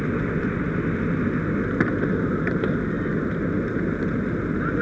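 Fire engine running with a steady rumble, with a sharp click about two seconds in and a few fainter ticks.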